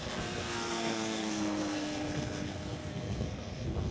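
Engines of a radio-controlled model Avro Lancaster bomber running as it makes a low pass, their several tones dropping in pitch as it goes by.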